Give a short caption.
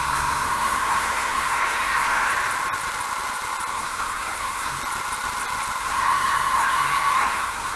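Indistinct voices inside a car cabin, over a steady electrical hum.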